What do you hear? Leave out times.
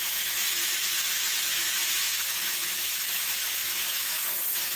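Steady hiss of a Bijur SprayMist mist-coolant nozzle blowing shop air and coolant, over the steady hum of a Harrison 10-AA lathe turning a grade 8 bolt.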